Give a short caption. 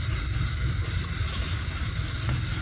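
Crickets chirping in a steady, rapid, high-pitched trill.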